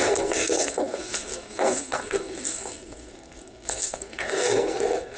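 Rustling and light knocks from handling a paper packet of semolina and other grocery packages. The sounds stop for a moment about three seconds in, then a few more short rustles follow.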